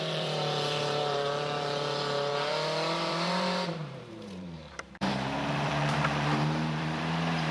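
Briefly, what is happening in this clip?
Engines of modified Suzuki Vitara 4x4s on big mud tyres revving hard under load as they climb a mud track.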